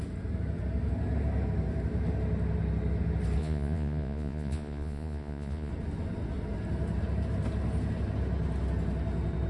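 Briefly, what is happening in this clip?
City bus heard from inside the cabin: its engine runs with a steady low hum and rumble while the bus sits.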